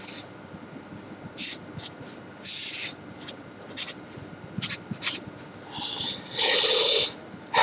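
Felt-tip board marker scratching across paper in a quick series of short strokes as lines and arrows are drawn, ending in a longer stroke near the end.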